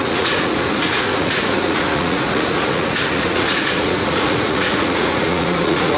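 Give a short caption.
Plastic extrusion line running.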